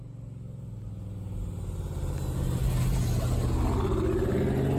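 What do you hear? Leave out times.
Dodge Charger R/T's 5.7-litre HEMI V8 running as the car drives up close to the microphone.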